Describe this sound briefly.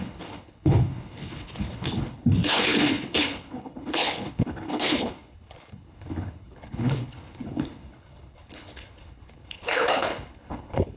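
Brown packing tape pulled off its roll in a series of short ripping pulls to seal a cardboard box, with quiet gaps between them.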